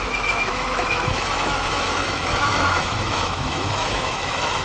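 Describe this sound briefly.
Electric motor and gearbox of an RC4WD Trailfinder 2 scale crawler whining steadily as the truck crawls along.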